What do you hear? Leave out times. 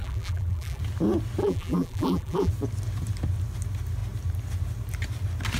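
German Shepherd puppies at play.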